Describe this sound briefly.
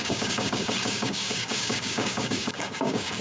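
Cloth and paper towel rubbing across wood veneer drawer fronts, wiping white gel stain on and the excess off.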